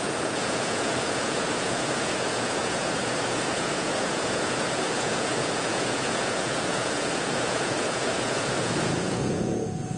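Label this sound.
train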